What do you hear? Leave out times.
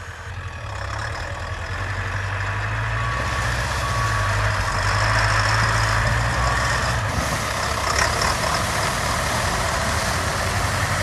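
Engine of a heavy pickup-based camper truck running as it drives through snow: a steady low drone that grows louder as the truck comes closer.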